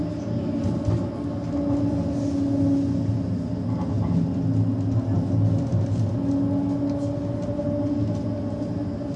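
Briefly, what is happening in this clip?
Inside a tram in motion: steady running rumble of the motors and wheels on the rails, with humming tones that drift slowly up and down in pitch.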